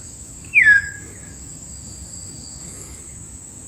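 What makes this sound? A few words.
myna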